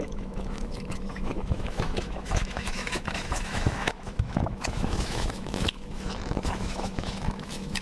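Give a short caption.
Close-miked biting and chewing of soft, translucent food sheets dipped in chili oil: a run of many small wet clicks and smacks, over a low steady hum.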